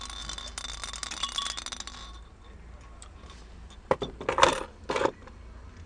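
Glass marble-stoppered soda bottle being handled. A hissing, scraping stretch lasts about two and a half seconds, then a few sharp clinks and knocks come a little after three and a half seconds in.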